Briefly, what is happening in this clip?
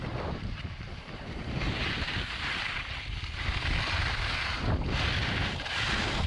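Wind rumbling on the microphone of a camera carried by a downhill skier, with surges of hiss from the skis scraping over packed, groomed snow that rise and fall with the turns.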